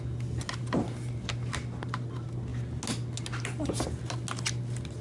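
Scattered light clicks and taps of a small tool on a laptop keyboard's ribbon-cable connector as its little latch is pried up. The sharpest clicks come about three seconds in and near the end, over a steady low hum.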